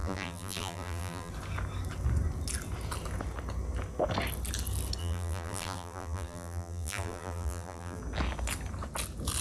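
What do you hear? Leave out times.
Close-miked eating sounds: chewing and biting mouthfuls of rice and chicken curry eaten by hand, broken by sharp crunches of papad.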